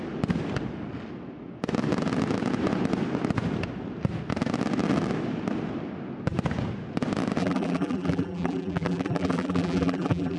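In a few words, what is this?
fireworks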